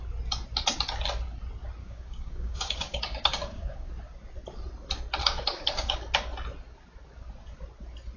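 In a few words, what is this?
keyboard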